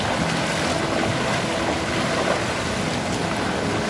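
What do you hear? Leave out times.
Shallow rocky stream rushing steadily, with the splashing of feet wading through it.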